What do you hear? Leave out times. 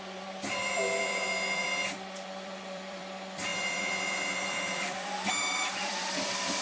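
Orac CNC lathe running a thread-cutting program under Mach3, over a steady electrical hum.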